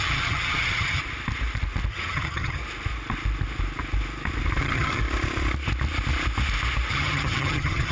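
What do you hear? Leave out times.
350X ATV engine running as it is ridden along a snowy trail, with a constant choppy low rumble.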